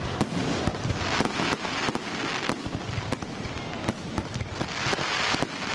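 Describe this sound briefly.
Aerial fireworks display: shells bursting in a dense, continuous run of bangs, with several stretches of crackling hiss layered over them.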